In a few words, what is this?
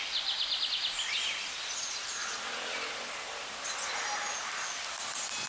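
forest ambience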